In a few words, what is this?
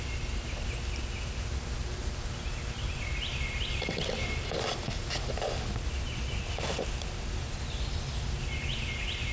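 bird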